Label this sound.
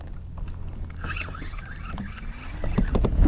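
fishing reel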